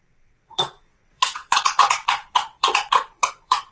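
A single light tap, then a quick run of short scraping clicks, about four a second, as pink salt is added to a bowl of goat cheese spread.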